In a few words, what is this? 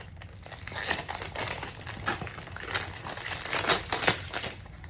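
plastic packaging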